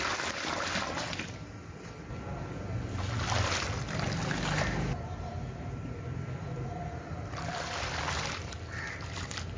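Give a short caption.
Water poured into a hollow in a mound of dry gritty soil, splashing and pooling in several pours with short pauses.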